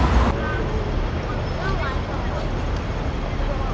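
Busy city street traffic noise with faint voices of passers-by. A heavy low rumble stops abruptly about half a second in.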